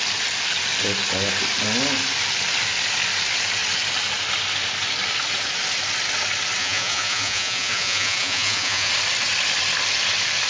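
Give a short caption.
Food frying in a pan, a steady loud sizzling hiss that holds level throughout.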